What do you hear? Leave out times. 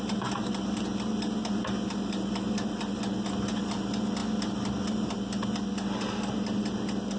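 Light, irregular taps and clicks as thin raw potato slices are laid one by one into a metal baking pan, over a steady low hum.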